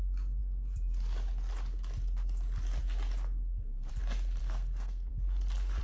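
Paper burger wrapper crinkling in several short bursts as it is unfolded from around a burger, over a steady low hum.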